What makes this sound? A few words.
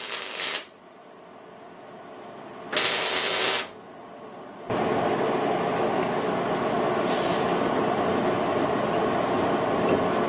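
arc welder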